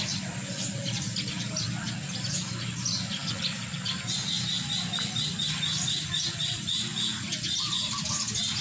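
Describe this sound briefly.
Gloved hands turning and mixing a dry potting mix of soil and carbonized rice hull in a plastic basin, a crisp rustling and crunching.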